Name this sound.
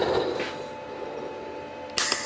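file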